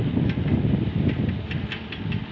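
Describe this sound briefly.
Volvo EW130 wheeled excavator tipping a bucket of earth into a tractor trolley.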